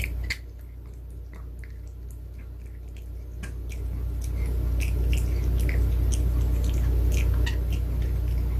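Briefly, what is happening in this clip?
Pomeranian chewing a crunchy probiotic dog treat.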